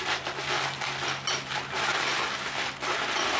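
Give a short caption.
Plastic bubble wrap crinkling and crackling as welded exhaust pipes are unwrapped by hand.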